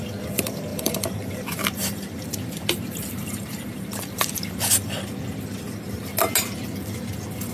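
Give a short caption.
Kitchen food preparation: scattered sharp clinks and taps of a spoon and utensils against a metal pot and bowl, with liquid dripping.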